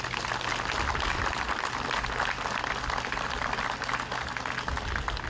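Audience applauding: many people clapping together, thinning out near the end.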